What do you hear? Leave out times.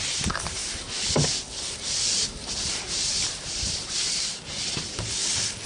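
Long-handled paint rollers swishing in repeated back-and-forth strokes over a roofing sheet laid on OSB decking.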